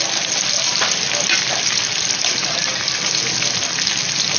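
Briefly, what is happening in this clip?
Onion wedges sizzling in oil in a frying pan, the hiss slowly dying down, while sliced raw beef is tipped in and stirred with chopsticks.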